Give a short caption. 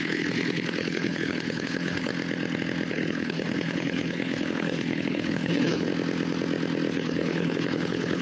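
Two-stroke engine of a Stihl TS 760 AV cut-off saw powerhead (111 cc) running steadily as it drives a home-built cable winch.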